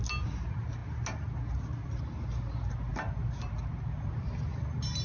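Small metal clicks as spring-steel brake pad hardware clips are pressed onto a disc brake caliper bracket: three single sharp clicks, then a short jingling rattle near the end. A steady low hum runs underneath.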